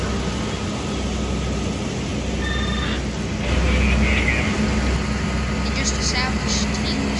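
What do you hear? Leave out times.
A fire truck's engine running steadily with a constant low hum, amid voices.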